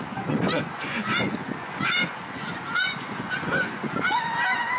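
Geese honking, about six short calls at nearly even intervals, the last one held longer near the end.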